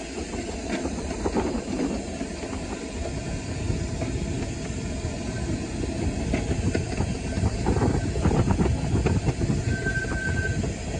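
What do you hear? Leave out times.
Running noise inside the cab of the No 5 steam locomotive under way.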